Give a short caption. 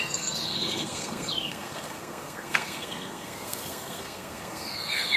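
Songbirds singing in short chirping phrases that come in several bursts, over a steady background noise.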